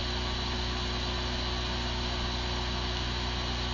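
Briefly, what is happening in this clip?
Hard drive spinning with a steady whir and hum and no clicking.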